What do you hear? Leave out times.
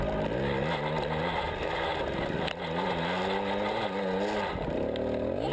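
Small 49 cc Suzuki mini motocross bike engine, heard up close, revving up and down over and over as the bike rides across rough ground.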